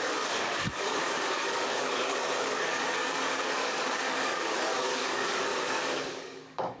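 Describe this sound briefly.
Chaoba 2000-watt hair dryer running with a steady, loud rush of air.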